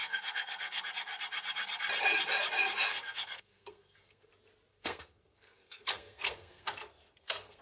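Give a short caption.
Hand file rasping back and forth across a metal slide casting held in a bench vise, cleaning up the rough casting.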